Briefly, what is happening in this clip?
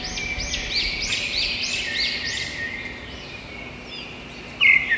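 Birds calling.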